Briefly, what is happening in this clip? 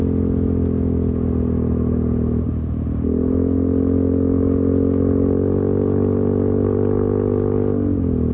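Yamaha XMAX 250 scooter's single-cylinder engine with an aftermarket Smoke long silencer running steadily. Several times its pitch dips briefly and climbs back as the throttle is eased off and reopened.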